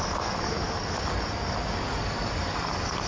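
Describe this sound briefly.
Steady high-pitched chorus of crickets or similar insects.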